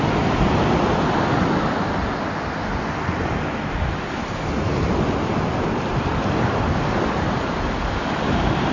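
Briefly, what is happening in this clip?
Small sea waves breaking and washing up a sandy beach.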